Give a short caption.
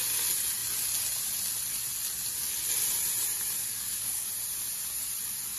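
Sea scallops searing in a smoking-hot cast iron skillet of olive oil and bacon grease: a steady, high sizzle. It is the sound of a pan hot enough to sear a crust rather than boil the scallops.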